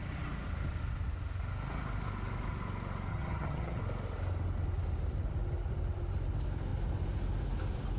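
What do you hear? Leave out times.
Bajaj Pulsar NS125's single-cylinder engine running as the motorcycle rides over a freshly metalled, loose-stone road, a steady low rumble with road and wind noise.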